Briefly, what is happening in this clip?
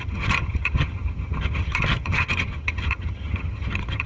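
Footsteps crunching and scraping over a dirt trail strewn with dry leaves and patches of snow.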